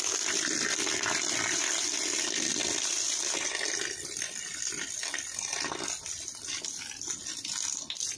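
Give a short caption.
Water gushing from a hose pipe and splashing onto the bare soil at the foot of the bank, filling a dug pond.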